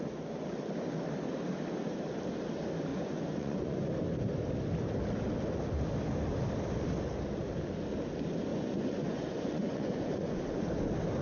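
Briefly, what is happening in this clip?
Sea waves washing and breaking over rocks as a steady rushing, with gusts of wind rumbling on the microphone that come and go.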